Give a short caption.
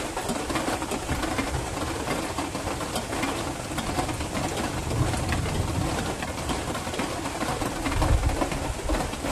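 Steady rain pattering, with a few low rumbles, likely distant thunder, rising and fading now and then.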